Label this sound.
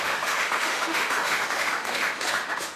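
applause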